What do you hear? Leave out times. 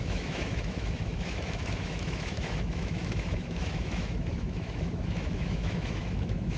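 Steady rain and road noise heard inside a car's cabin while driving through a heavy storm: rain striking the windshield and roof, and tyres hissing on wet pavement.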